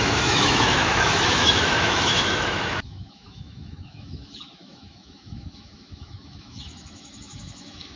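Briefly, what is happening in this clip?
Passenger coaches rushing past at speed.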